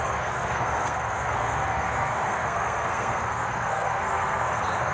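Steady outdoor background noise at a football field: an even hiss-like haze with a low rumble, and no distinct event standing out.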